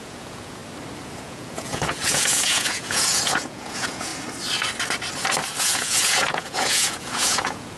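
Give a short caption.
Paper and thin cardboard being handled: pages of a model kit's instruction manual flipped and the box shifted in the hands.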